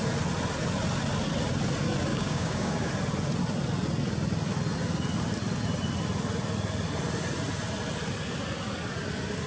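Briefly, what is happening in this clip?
Road traffic.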